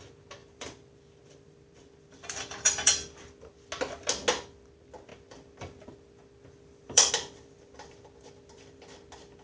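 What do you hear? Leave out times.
Irregular small metallic clicks and clinks of bolts and metal parts being handled and hand-started into a Snapper rear-engine rider mower's drive housing, with a few louder rattles along the way. A faint steady hum sits underneath.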